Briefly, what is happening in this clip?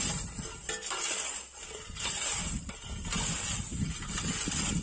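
Hand-pushed single-wheel weeder being pushed through dry, powdery rotavator-tilled soil.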